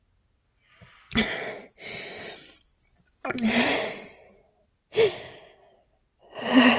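A woman breathing heavily: five sighing breaths about a second or so apart, some with a little voice in them.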